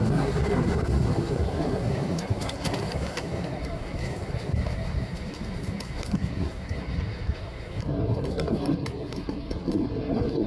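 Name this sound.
motorboat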